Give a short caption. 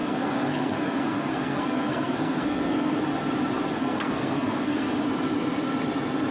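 Steady, even hum of a fan running, with a few faint clicks over it.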